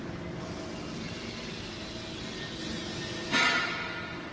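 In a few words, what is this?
machinery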